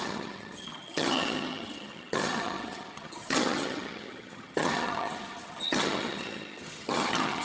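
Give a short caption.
A tennis rally on an indoor court.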